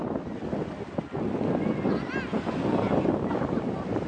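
Small waves washing onto a sand beach under steady wind buffeting the microphone, with a few short high-pitched cries rising and falling, one at the start and another about two and a half seconds in.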